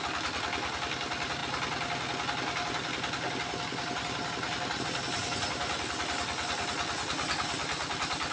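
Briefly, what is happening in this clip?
Stationary diesel engine running steadily, driving a circular sawmill blade with a constant whine. In several stretches a high, hissing rasp joins in as the blade cuts lengthwise through waru (sea hibiscus) wood.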